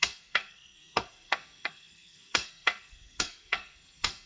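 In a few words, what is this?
hammer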